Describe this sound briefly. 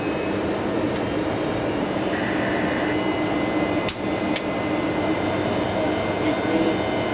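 Steady cockpit noise of the prototype Boeing 737-100 with its just-started left Pratt & Whitney JT8D turbofan running.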